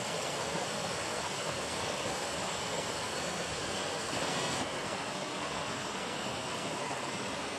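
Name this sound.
river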